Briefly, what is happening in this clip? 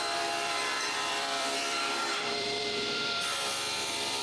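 Table saw running and cutting through plywood, a steady motor whine under the hiss of the blade in the wood.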